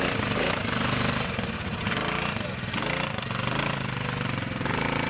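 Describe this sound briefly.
Utility ATV engine running under load as the quad climbs through and out of a dirt rut, with a fast, even pulse.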